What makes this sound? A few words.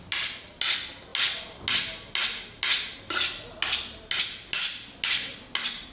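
honing rod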